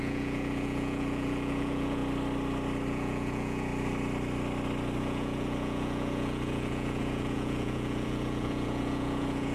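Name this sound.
sawmill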